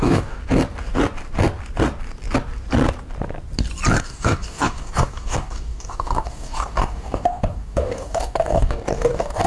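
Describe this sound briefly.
Clear ice cubes being bitten and crunched between the teeth, close to the microphone.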